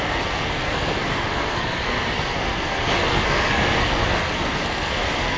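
A large waterfall's water pouring and crashing into a gorge: a steady, even rushing that is strongest at the low end.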